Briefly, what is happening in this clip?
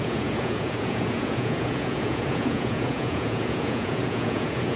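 Fast, muddy floodwater rushing past and over rocks in a swollen river: a steady, unbroken rush of water.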